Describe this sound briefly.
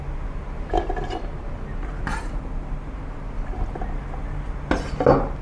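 Chef's knife scraping chopped shallots and garlic across a wooden cutting board and into a plastic food processor bowl, with a few light knocks and clinks.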